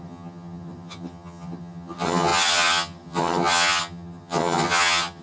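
Gas string trimmer being pull-started: three pulls of the recoil starter cord, each a short rasping whir of the engine turning over without catching, about a second apart.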